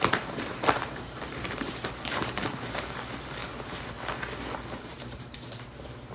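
Reading cards being handled: irregular soft flicks, taps and paper rustles as cards are shuffled and drawn.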